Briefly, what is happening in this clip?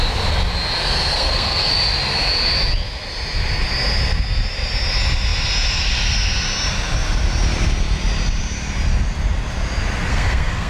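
Avro RJ85's four Honeywell LF507 turbofan engines running at taxi power: a steady high-pitched whine over a low rumble.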